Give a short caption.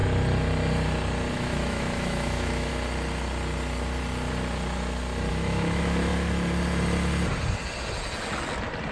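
Small outboard motor on a solo skiff running steadily under way at trolling speed.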